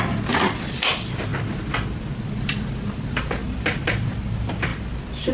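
Scattered light clicks and knocks of hands handling things on a wooden cabinet, with one sharper click about half a second in.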